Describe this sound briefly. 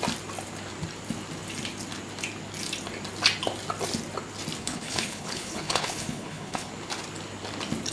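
Close-up mouth sounds of eating pork curry with rice: soft wet chewing and lip smacks, with squishy sounds of the hand mixing rice and curry.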